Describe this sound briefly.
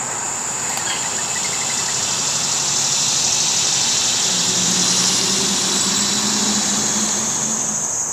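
A steady, high-pitched chorus of crickets trilling without a break.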